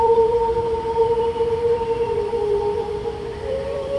Vocal exercises test
Zoom H2n MS+XY